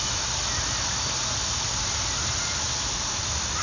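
Steady, high-pitched chorus of crickets or similar insects, unchanging throughout.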